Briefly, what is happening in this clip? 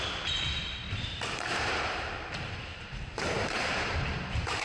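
Squash rally: the ball cracks off rackets and the court walls several times, echoing in the enclosed court, with sneakers squeaking briefly on the wooden floor.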